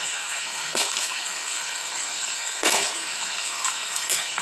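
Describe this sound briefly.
Hatchet splitting a block of wood held upright on a stump.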